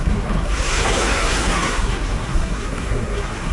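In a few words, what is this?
waves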